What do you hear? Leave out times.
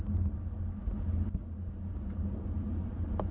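Steady low rumble of wind and road noise from riding a road bike at race speed, with a few faint clicks.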